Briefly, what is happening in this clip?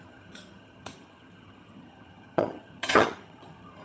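Kitchen knife and utensils knocking and clinking against a wooden cutting board and dishes as an avocado is cut: three light taps.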